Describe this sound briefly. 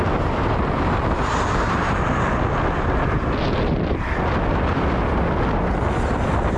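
Steady wind buffeting on the microphone of a rider's camera while moving at speed, with road noise mixed in.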